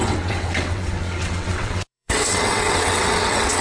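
Steady low hum with faint background noise, broken by one light click under a second in and a brief total dropout about two seconds in.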